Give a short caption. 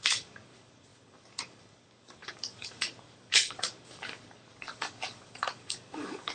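Sheet of paper being folded and creased by hand.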